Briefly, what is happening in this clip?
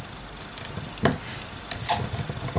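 Scattered sharp little clicks and taps of small repair tools and tiny parts, the sounds of an iPhone 7 being put back together by hand.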